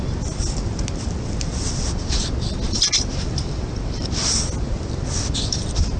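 A European otter right at the camera trap, its body brushing and bumping against the camera: irregular short rustling, scraping noises. The loudest is a sharp double knock about three seconds in.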